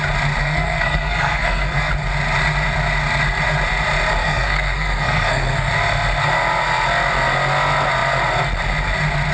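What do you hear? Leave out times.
Sand rail dune buggy engine running while driving fast across the sand, with steady wind rushing over the open cage.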